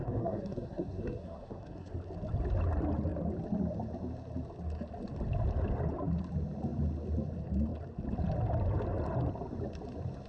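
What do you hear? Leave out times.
Scuba regulator breathing heard underwater.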